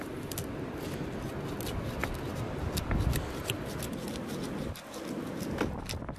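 Large knife cutting through the scaly skin and flesh of a big fish, giving a run of irregular crisp clicks and crunches.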